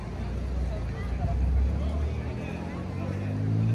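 A motor vehicle's engine rumbling low and growing louder, its pitch rising slightly near the end, under the chatter of passers-by.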